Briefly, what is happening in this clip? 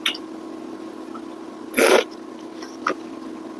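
Close-up mouth sounds of a person eating rice and fish by hand.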